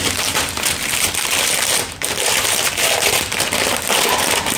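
Plastic packaging of a diamond painting kit crinkling and rustling as it is handled, with a brief pause about two seconds in.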